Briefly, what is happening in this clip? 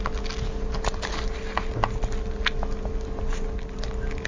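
Close-miked eating of a soft white bun: biting and chewing, with crinkling and tearing of a plastic bag around the bun in two louder stretches, over a steady hum.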